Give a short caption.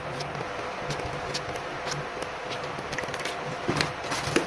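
Hands handling a K-pop album package: photobook pages riffled and flipped with paper rustling.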